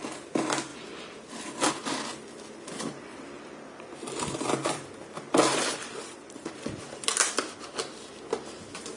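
Knife slicing through the packing tape on a cardboard box, in a series of uneven scraping and ripping strokes with the cardboard rustling as it is handled.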